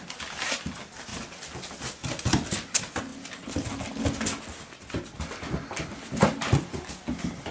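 Belgian Shepherd Groenendael puppies playing rough: short dog vocal sounds, one held for about a second a little before the middle, over scuffling and many sharp little clicks and knocks.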